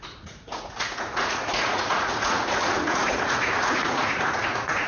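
Audience applauding: a few scattered claps that build into full, dense applause about a second in, thinning out near the end.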